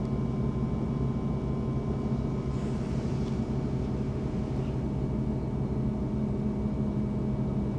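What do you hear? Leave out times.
Passenger train running on the track, heard from inside the carriage: a steady low drone from the drive and wheels, with a few sharp clicks and several short hissing bursts.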